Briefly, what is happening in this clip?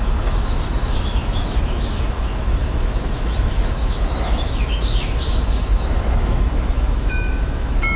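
Birds singing.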